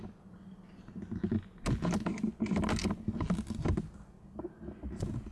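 Irregular light clicks and rustles close to the microphone, a few at first, then a dense cluster through the middle, over a steady low hum.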